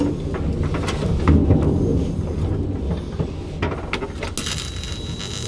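Scattered clicks and knocks of parts being handled and set against a steel roll cage, with one sharper knock about four and a half seconds in, over a steady low hum. Right at the end a TIG welding arc strikes with a hiss for a tack weld.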